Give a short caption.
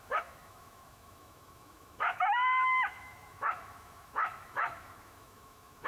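A dog barking in short, sharp, high yaps, one or two at a time.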